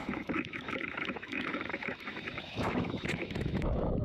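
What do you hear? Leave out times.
Underwater crackling with many sharp clicks.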